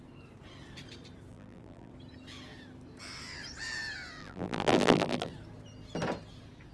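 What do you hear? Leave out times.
Gulls calling, with about four loud, close calls among fainter, higher calls from farther off, over a steady low hum.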